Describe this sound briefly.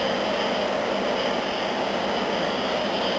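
Honor Seiki vertical turning lathe running under a cut, its table spinning the workpiece against the tool: a loud, steady machining noise with several constant tones over it, unchanging throughout.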